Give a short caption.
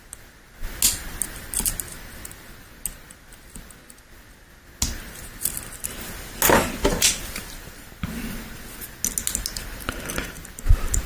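Lock pick and tension wrench working inside an M&C Color (Oxloc-branded) high-security cylinder: faint, irregular metal clicks and light scraping as the pins and sliders are probed and set, with a few louder clicks spread through.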